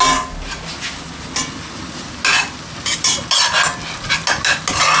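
Metal utensil stirring and scraping bacon around a stainless steel saucepan, with irregular clinks against the pan over a light sizzle of frying.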